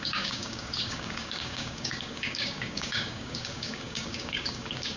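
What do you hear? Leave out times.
Doughnuts deep-frying in hot oil in a wok.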